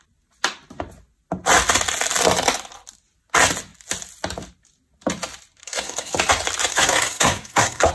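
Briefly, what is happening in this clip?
Dry snack food and plastic snack packets being crushed under a shoe heel.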